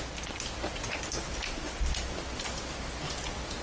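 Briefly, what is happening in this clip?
Pork belly sizzling in a frying pan, the fat crackling with irregular sharp pops over a soft hiss.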